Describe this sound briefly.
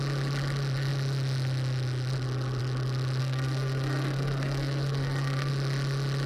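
Motorcycle engine running steadily while the bike is ridden along the road, heard from a camera mounted on the bike, a constant droning note.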